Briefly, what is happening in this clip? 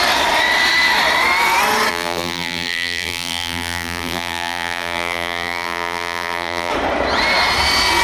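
ARRMA Notorious 6S RC truck's brushless electric motor whining. Its pitch rises and falls again and again in surges as the throttle is worked.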